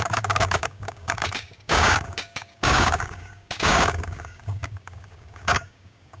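Three very loud 12-gauge shotgun shots about a second apart from a Beretta Xtrema 12/89 semi-automatic. Before them comes a clatter of the gun being swung up, and a fourth sharp bang follows about two seconds later.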